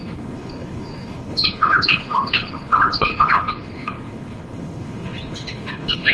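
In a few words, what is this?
bird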